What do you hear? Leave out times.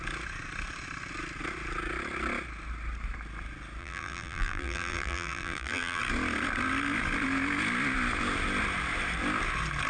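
Dirt bike engines revving up and easing off over and over as the bikes ride through snow.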